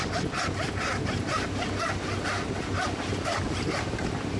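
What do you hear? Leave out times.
A skinning knife cutting a cattle hide away from the carcass: quick, repeated short rasping strokes as the blade works through the layer between hide and fat.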